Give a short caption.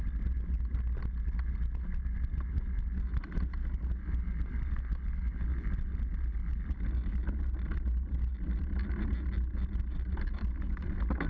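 Mountain bike riding over a rough dirt trail, heard through a seatpost-mounted action camera: a steady, loud low rumble of vibration and tyre noise, with scattered knocks and rattles from bumps.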